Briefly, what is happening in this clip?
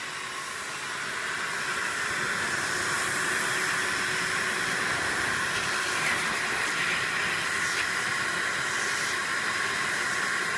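Hand-held electric hot-air blower running with a steady hiss, its nozzle pressed onto newspaper laid over plastic sheeting.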